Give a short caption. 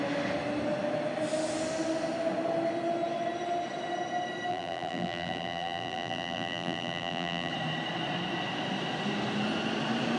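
Bombardier Toronto Rocket subway train pulling out.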